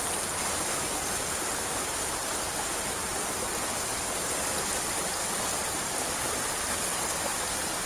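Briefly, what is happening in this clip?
Creek water flowing and rippling, a steady rushing noise with no breaks.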